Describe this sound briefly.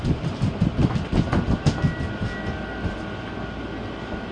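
Footsteps thudding on a hard floor over a steady low hum.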